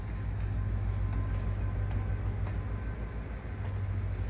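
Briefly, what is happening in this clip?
Pakistan Railways HGMU-30R diesel-electric locomotive passing slowly up close, its diesel engine running with a steady low rumble that grows a little louder as it draws level.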